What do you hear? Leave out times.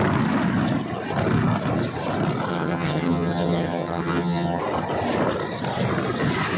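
Indian Railways passenger train passing close on the adjacent track: a loud, steady rush and rumble of coach wheels on the rails and wind, heard from another moving train.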